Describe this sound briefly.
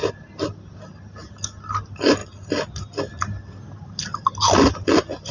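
Close-up crunching bites into a crisp krupuk cracker, with steady chewing crunches between them.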